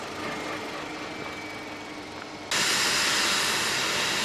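Helicopter turbine and rotor noise: a fainter steady hum, then about three seconds in a loud rushing roar cuts in abruptly and holds steady.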